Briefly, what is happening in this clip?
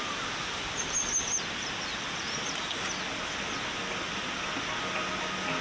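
Steady outdoor background noise.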